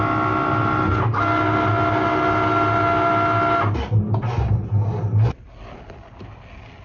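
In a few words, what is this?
cutting machine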